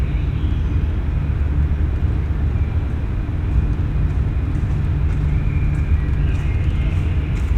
Berlin: Vermessungspunkt Friedelstraße / Maybachufer - Klangvermessung Kreuzkölln ::: 12.07.2012 ::: 04:13
Berlin, Germany